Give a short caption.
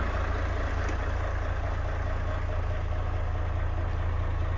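Mercedes-Benz Actros 1840 tractor unit's diesel engine idling steadily.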